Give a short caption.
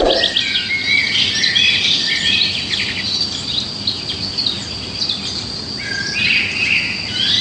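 Wild birds chirping and trilling.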